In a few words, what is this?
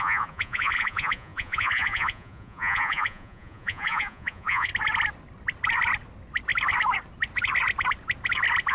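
quail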